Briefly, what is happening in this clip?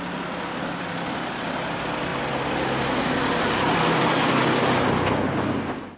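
A car's engine and tyres growing gradually louder as it draws near and passes close by.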